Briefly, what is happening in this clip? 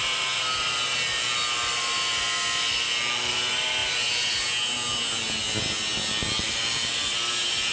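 Bosch GWS 7-115 angle grinder with a cut-off disc cutting through a square steel tube.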